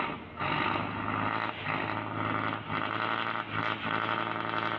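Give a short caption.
A boat's engine running loudly in repeated surges.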